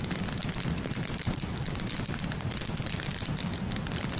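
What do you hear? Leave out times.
Wood fire burning in a fireplace: the logs crackle with frequent, irregular sharp pops over a steady low background.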